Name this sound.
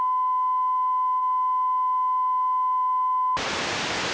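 test tone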